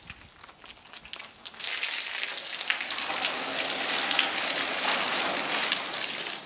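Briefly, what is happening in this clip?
Garden hose spraying water onto a flower bed.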